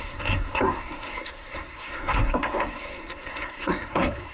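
Glass-removal cutting wire being pulled through the adhesive bonding of a van's side window, in three separate strokes about a second and a half apart, the last the loudest. The friction of the wire is hot enough to make the adhesive smoke.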